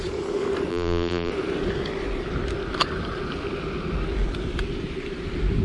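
Wind rumbling on the microphone over a steady low hum, with a few light clicks as a small plastic toy fishing reel is handled and cast.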